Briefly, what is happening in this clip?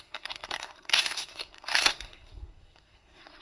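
Foil trading-card booster pack being torn open and crinkled by hand.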